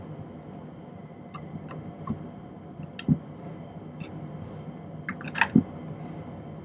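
Steel tweezers ticking and tapping against a soldering board while placing small pieces of solder: several light ticks spread out, the loudest couple near the end, over a steady low hum.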